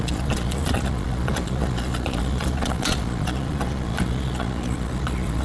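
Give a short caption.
Hand screwdriver driving the mounting screws of a camper door lock: many small clicks, scrapes and taps of metal and plastic.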